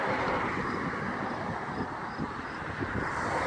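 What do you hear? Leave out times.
Road traffic.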